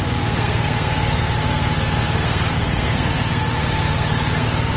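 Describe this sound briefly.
Motorboat engine running steadily under way while towing a skier, with a thin steady whine above the engine note and the rush of water and wake.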